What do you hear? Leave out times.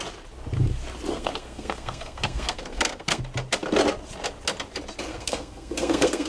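Plastic toy garbage truck clattering as it is handled and pushed along: a busy run of small clicks and knocks.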